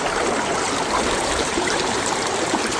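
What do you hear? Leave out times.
Shallow rocky creek running over stones and boulders: a steady rush of flowing water that does not change.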